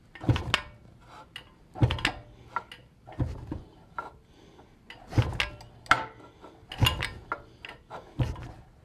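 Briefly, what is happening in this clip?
Fly press driving a chisel into a red-hot square iron bar, stroke after stroke, to cut a groove down the bar.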